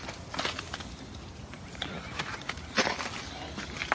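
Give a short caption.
Irregular footsteps crunching on snowy, wood-chip-strewn ground, with scattered knocks and clicks from handling the phone over a low steady rumble.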